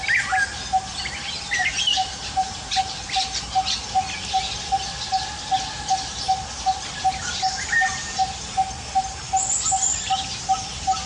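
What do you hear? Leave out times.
Birds calling outdoors.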